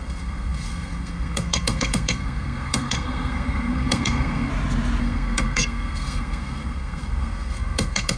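Sharp clicks from the control of a Spektrum S2200 smart charger as its menus are scrolled, coming in short runs of several clicks with pauses between, over a low steady hum.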